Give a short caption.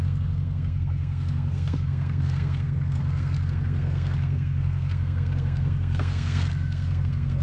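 A boat motor drones steadily at a low pitch, with small water splashes and knocks against the kayak's hull.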